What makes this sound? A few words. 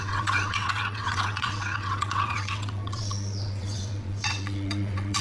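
teaspoon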